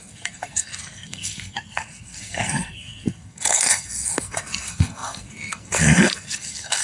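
A dog barking twice, briefly, amid scattered rustles and knocks.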